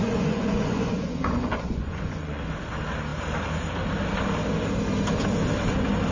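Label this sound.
wheel loader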